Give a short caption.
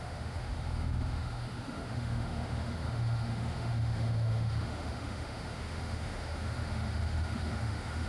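A Kawasaki Ridge side-by-side's engine idling: a steady low rumble that swells and eases a little.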